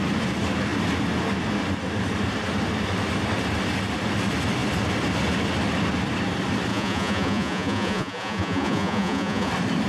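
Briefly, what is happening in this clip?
A freight train of open coal wagons, loaded with coal, rolling steadily past at speed: the loud, continuous noise of steel wheels running on the rails.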